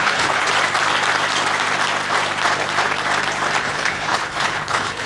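Audience applauding, many hands clapping at once, easing off gradually toward the end.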